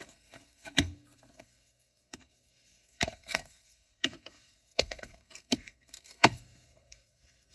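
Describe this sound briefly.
Plastic interior trim panel of a car's dash being pried loose and handled: a dozen or so irregular sharp clicks and knocks of clips and plastic.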